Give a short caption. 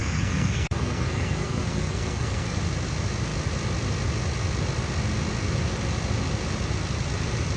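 Heavy diesel engine running steadily: a Kalmar reach stacker handling a flat-rack container loaded with a truck.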